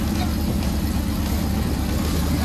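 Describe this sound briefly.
Engine of a tube-frame off-road rock-crawler buggy running steadily as it crawls over a rocky obstacle, with crowd voices in the background.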